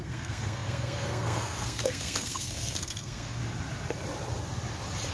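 Hands sloshing and squishing through a basin of gritty, muddy water, pressing into the soft sand slurry at the bottom, with small wet clicks here and there, over a steady low hum.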